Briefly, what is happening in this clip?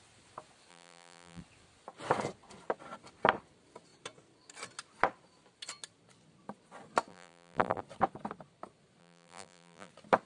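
Scattered knocks and clatter of wooden boards and blocks being handled, shifted and set down on a wooden workbench.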